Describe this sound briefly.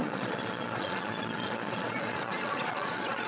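Outdoor spring ambience from a wetland nest cam: many small birds chirping and calling in the background.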